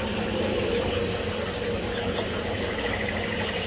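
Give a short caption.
Steady rush of running water with a low steady hum under it, and a few short, faint, high chirps now and then.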